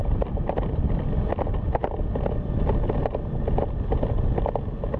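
Over-volted Currie-Tech electric scooter at speed under nearly 1,800 W: wind buffeting the microphone over a steady road rumble, with frequent short rattling knocks a few times a second.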